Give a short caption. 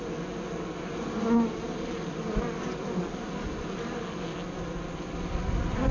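Honey bees buzzing at a hive entrance: a steady hum of many bees.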